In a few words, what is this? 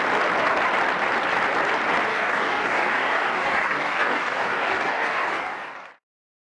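applause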